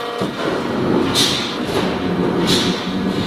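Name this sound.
metal discs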